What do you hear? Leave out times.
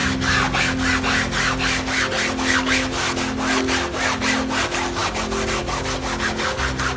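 Sponge scrubbing a wet, soapy fabric mouse pad in quick back-and-forth strokes: a steady, rhythmic wet rubbing.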